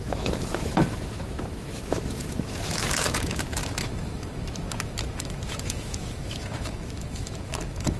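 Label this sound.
beehive handling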